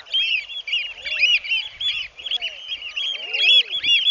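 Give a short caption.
Large flock of birds calling, with many short overlapping calls in a dense, unbroken chorus that starts abruptly a moment in.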